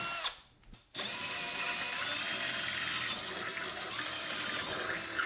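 Cordless drill running, boring a 1/4-inch hole through aluminum angle iron. It stops for a moment about half a second in, then runs steadily again for about four seconds.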